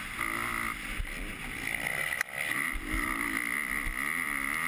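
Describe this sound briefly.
Motocross bike engine in the 250 class, racing round a dirt track: it revs up and drops back again and again as the rider shifts gears and hits jumps and corners. It is heard from the rider's helmet-mounted GoPro.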